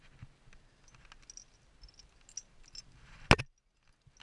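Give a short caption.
Light scuffs, taps and clicks as a climber's hands and rock shoes move over the rock slab.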